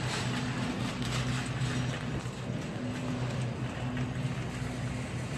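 Wire shopping cart rolling and rattling along a store floor, over a steady low hum.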